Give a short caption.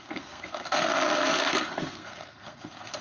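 Plastic food containers and plastic wrap being handled.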